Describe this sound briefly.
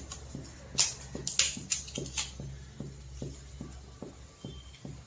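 Cumin seeds crackling in hot oil in a kadai.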